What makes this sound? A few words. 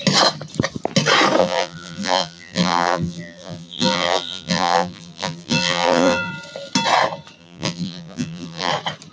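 spatula stirring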